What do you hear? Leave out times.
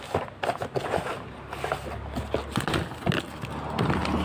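Clear plastic packaging crinkling and rustling as it is handled, including a bag of airsoft BBs and the pistol's plastic wrap, with scattered sharp clicks and knocks.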